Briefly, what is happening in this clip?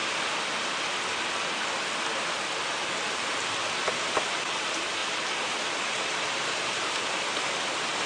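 Heavy rain pouring down in gusty wind: a steady rushing hiss that swells a couple of times.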